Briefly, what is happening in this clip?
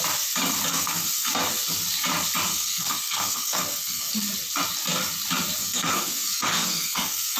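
Chopped onions sizzling in butter and oil in a nonstick frying pan, with a steady hiss and frequent short scrapes and taps as a slotted spatula stirs them against the pan.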